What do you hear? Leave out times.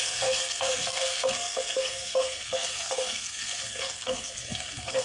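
Hot oil sizzling as halved green chillies fry with crushed garlic and cumin, stirred with a wooden spatula that knocks and scrapes against the non-stick pan.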